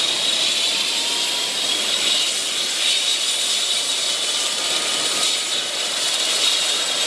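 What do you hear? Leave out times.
Airbus H135 (EC135 T3H) helicopter running on the ground with its main rotor turning: the twin Turbomeca turboshaft engines give a steady high turbine whine over the hum of the rotors and the Fenestron ducted tail rotor.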